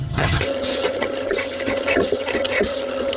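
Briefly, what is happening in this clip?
Crushed gym chalk powder swept and wiped across a granite countertop: irregular scratchy rubbing strokes, some sharper, over a steady two-pitch hum.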